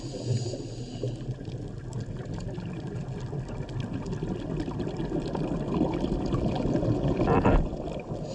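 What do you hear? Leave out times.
Scuba diver breathing through a regulator underwater.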